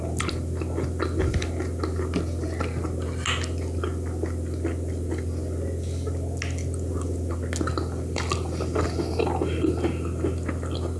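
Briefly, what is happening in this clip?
Close-up mouth sounds of eating wheat fufu and okra soup by hand.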